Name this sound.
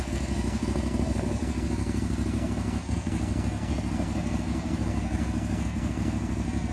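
motorcycle engine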